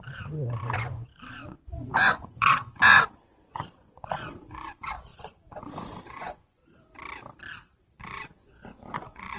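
Cranes calling: a string of short, rolling calls, the loudest bunched about two to three seconds in and softer ones spaced through the rest.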